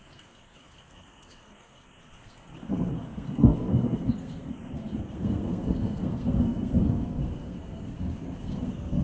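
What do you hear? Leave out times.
Thunderstorm: rain falling with a low rumble.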